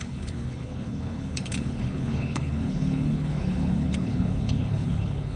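A low rumble that swells over the middle few seconds and fades again, with a few light clicks and taps as a die-cast toy car is turned over in the fingers.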